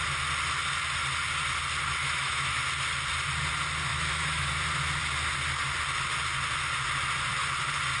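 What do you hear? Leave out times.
Pipistrel Virus ultralight's Rotax 912 engine and propeller running hard through the takeoff roll and climb, a steady low drone under a strong rush of airflow over the tail-mounted GoPro.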